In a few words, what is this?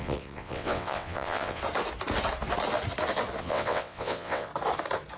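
cat scratching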